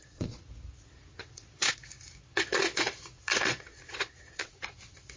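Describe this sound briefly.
Hand screwdriver driving small screws back into a plastic project box, with irregular sharp clicks, scrapes and knocks of the driver tip, screws and plastic case, several of them louder.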